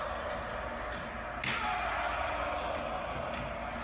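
Two single hand claps, sharp and loud, one about one and a half seconds in and one near the end.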